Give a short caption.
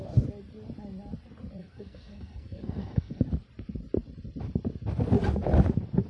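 Handling noise from a phone being picked up and carried while it records: irregular knocks, rubs and rustles right on the microphone, with snatches of a woman's voice.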